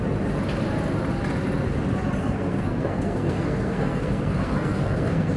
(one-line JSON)
{"title": "Galerie Platyz - galerie platyz, inner yard, afternoon", "date": "2011-06-21 16:00:00", "description": "a month later", "latitude": "50.08", "longitude": "14.42", "altitude": "206", "timezone": "Europe/Prague"}